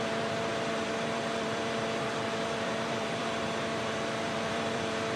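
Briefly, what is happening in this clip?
1000-tonne hydraulic press running with a steady hum of several fixed tones as its upper block presses a red-hot steel plate into shape.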